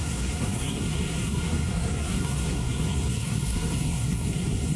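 Many small motorcycle engines running together in a steady, loud low rumble, with faint short tones coming and going over it.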